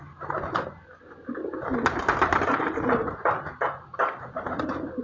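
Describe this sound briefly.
Domestic pigeons cooing repeatedly, with sharp flutters of wings from a pigeon flapping in the hand.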